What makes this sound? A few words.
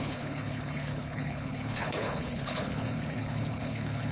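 tractor engine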